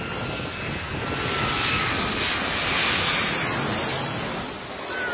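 Large jet airliner passing low overhead on landing approach: a loud rushing noise with the engines' whine slowly falling in pitch as it goes over, heaviest about three to four seconds in, over wind and surf. A man lets out a falling whoop near the end.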